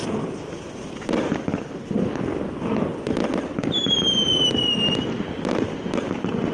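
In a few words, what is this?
fountain firework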